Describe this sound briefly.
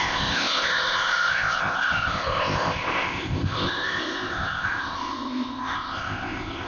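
Synergy N7 radio-controlled helicopter flying aerobatics: the whine of its motor and rotor rises and falls in pitch over and over, with rumble from wind on the microphone.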